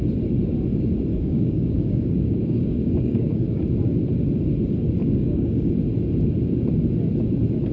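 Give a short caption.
Steady cabin noise inside a Boeing 737-800 on approach: a constant low rumble of the CFM56 turbofan engines and airflow over the fuselage, even in level throughout.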